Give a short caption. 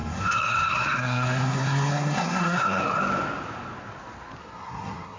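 1969 Ford Torino's 302 small-block V8 accelerating hard, its pitch rising.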